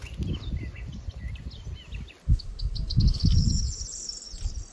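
Small songbirds chirping and singing, with a fast, high trill starting about two and a half seconds in, over irregular low rumbling on the microphone.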